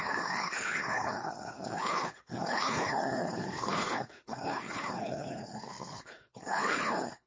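A person growling in the throat, imitating an animal: a series of about five long growls, each a second or two, with short breaks for breath between them.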